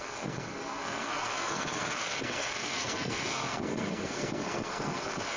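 Distant tractor engine droning steadily under load as it pulls an eight-furrow semi-mounted plough, with wind buffeting the microphone in irregular low thumps.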